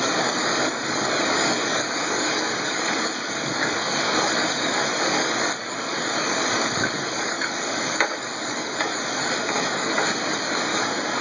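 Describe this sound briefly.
Heavy rain pouring down in a windy thunderstorm: a steady rushing hiss of rain and wind.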